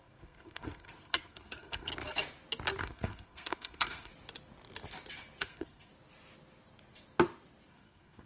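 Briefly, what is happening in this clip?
Scattered light clicks and knocks of dishes and utensils being handled on a kitchen counter.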